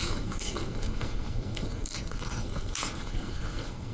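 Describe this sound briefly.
Small metal spoon and fork clicking and scraping against ceramic plates at irregular intervals, with chewing of mouthfuls of chatpate.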